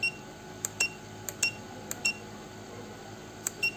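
Button presses on FB009 FPV goggles' diversity receiver module: about five sharp clicks, each followed by a short high beep, as the receiver is stepped through its menu to set the video channel to F4.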